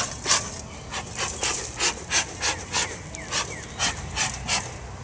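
Bee smoker's bellows pumped in quick, even puffs, about three a second, each a short hiss of air.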